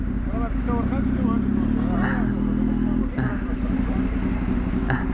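Motorcycle engine idling steadily, a little louder for a couple of seconds mid-way, with faint voices behind it.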